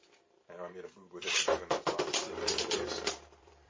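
Beyblade Burst top launched into a plastic stadium: a short whir from the launcher, a sharp clack as the top lands about one and a half seconds in, then rapid clicking as the spinning plastic tops strike each other and the stadium wall, over a low spinning hum.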